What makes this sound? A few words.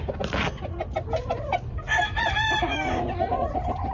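rooster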